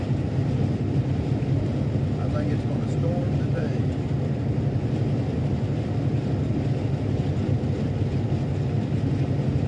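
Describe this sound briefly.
Heavy truck's diesel engine running steadily at highway speed, heard from inside the cab together with tyre and road noise.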